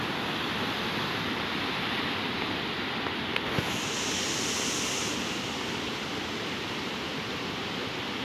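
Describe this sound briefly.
Rough sea surf breaking and washing over dark shoreline rocks, a steady continuous rush of waves.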